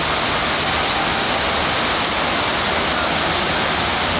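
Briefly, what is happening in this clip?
River water rushing over a shallow stony riffle: a steady, even rushing noise.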